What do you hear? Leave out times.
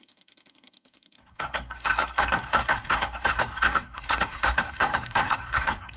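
A Shih Tzu licking the roller-ball nozzle of a water bottle on a stand.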